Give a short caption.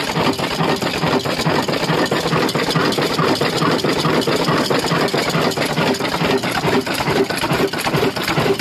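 Old oil-blackened stationary engine running fast, a rapid, even mechanical clatter from its valve gear and moving parts.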